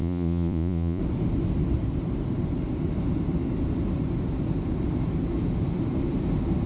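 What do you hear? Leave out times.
Steady low roar of a Boeing 767-300ER in flight, the engines and rushing air as heard inside the cabin.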